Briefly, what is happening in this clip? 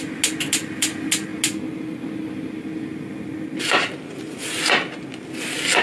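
Kitchen knife slicing an onion on a cutting board: a few quick light taps.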